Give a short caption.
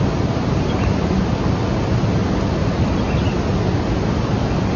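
Steady rushing of a waterfall, an even noise that does not change.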